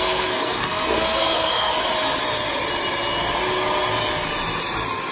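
Electric hand mixer running steadily on its second speed, its beaters whirring through butter, margarine and egg yolks in a metal bowl.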